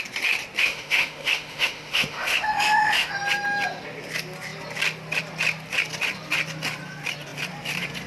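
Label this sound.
rooster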